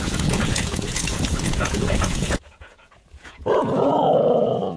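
A wood fire crackles under a grill of wild boar meat, with many sharp pops, until it cuts off suddenly. Then a Japanese hunting dog calls out once: a sharp start drawn out into a pitched call of about a second.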